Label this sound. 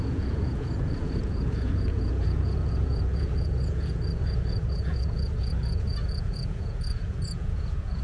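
cricket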